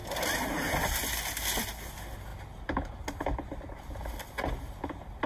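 Plastic planter tiers being handled in a cardboard box: a rustle for about two seconds, then several light plastic clicks and knocks as the tiers are stacked together.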